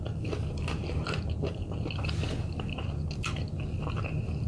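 A person chewing a bite of a crispy fried chicken sandwich: faint wet mouth sounds and small crunches, with one sharper click about three and a half seconds in.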